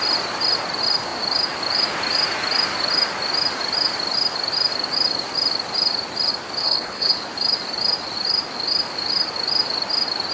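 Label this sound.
cricket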